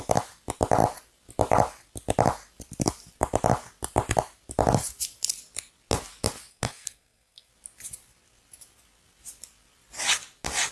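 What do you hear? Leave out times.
Close-miked handling of a stiff paper card.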